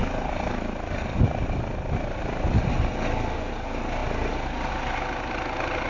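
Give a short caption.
Eurocopter EC135 air-ambulance helicopter lifting off and climbing away.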